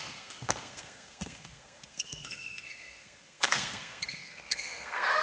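Badminton rally: sharp strikes of rackets on the shuttlecock, about one a second, with short shoe squeaks on the court floor between them. About four and a half seconds in, the crowd in the hall starts up loudly as the point ends.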